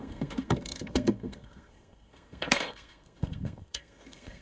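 Irregular metallic clicks and knocks from a bolt and nylon-insert lock nut being tightened through the shredder's sheet-metal top plate, with a hex key holding the bolt, and one louder scrape about halfway through.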